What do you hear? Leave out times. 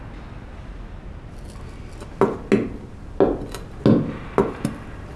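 Figure-skate blades knocking on a hard floor as a skater walks in skates.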